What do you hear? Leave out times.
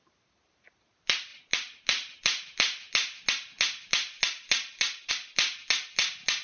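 Flint struck against a marcasite nodule to throw sparks for stone-age fire making.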